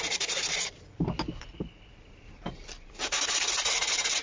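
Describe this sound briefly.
Sandpaper scraping over a wooden sickle handle held in a vise, smoothing the wood.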